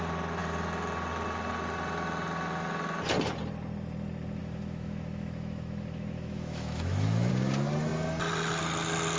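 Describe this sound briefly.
Compact tractor engines running steadily under load.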